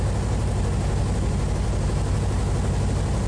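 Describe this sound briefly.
Maule MX-7 180C's four-cylinder Lycoming engine running just after start-up, its propeller turning, heard from outside the plane.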